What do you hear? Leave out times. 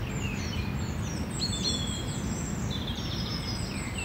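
Spring woodland birdsong.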